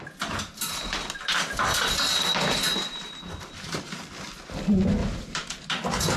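Crumbling clay mortar and loose stone being scraped and pushed out by hand from around a wooden lintel in a rubble-stone wall: irregular scraping, crumbling and small clattering knocks.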